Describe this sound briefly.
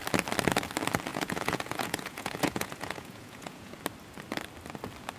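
Steady rain falling on a wet road and forest foliage, with many sharp individual drops ticking through the hiss.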